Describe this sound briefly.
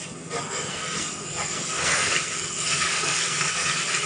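Steady hiss with a faint low hum underneath, with no distinct knocks or strikes.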